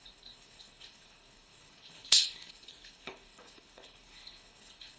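One sharp click a little over two seconds in, then three softer clicks about a second later, amid faint ticking.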